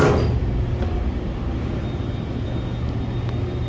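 Elevator hall call button pressed, giving a single sharp click near the start, over a steady low background hum.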